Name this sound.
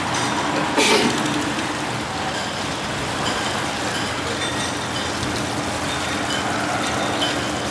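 car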